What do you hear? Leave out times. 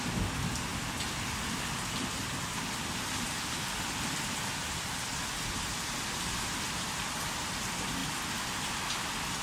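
Steady rain falling.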